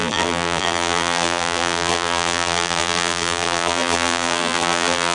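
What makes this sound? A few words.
lock water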